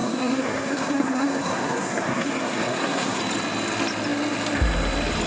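Electric motors and geared drivetrains of 1/10-scale RC crawler trucks whining steadily as they crawl over loose dirt and rocks. A deeper hum joins about four and a half seconds in.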